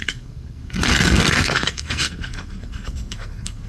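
Tarot cards being shuffled by hand: a few light clicks, then a dense burst of shuffling lasting under a second about a second in, and a shorter one just after.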